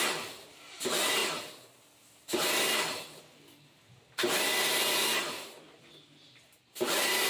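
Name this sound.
pressure washer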